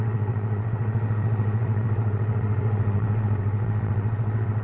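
A boat's engine running steadily, a loud, even low hum.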